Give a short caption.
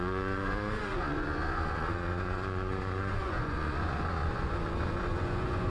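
Suzuki GSX-R150's single-cylinder engine accelerating hard from a standstill.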